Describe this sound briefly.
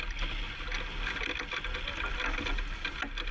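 Sailboat under way in choppy water: a steady rush of water and wind with a low rumble.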